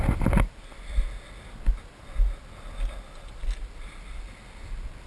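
Wind rumbling on the microphone, with a louder rush in the first half-second and a few faint knocks after it; no engine is running.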